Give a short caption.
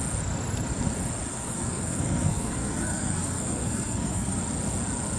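Insects trilling steadily at a high pitch, with low wind rumble on the microphone.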